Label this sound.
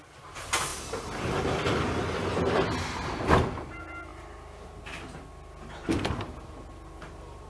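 train door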